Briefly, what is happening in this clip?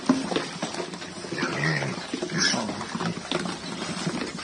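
A group of pigs eating wet mash from a tyre trough: continuous irregular smacking, slurping and chewing, with the occasional short grunt.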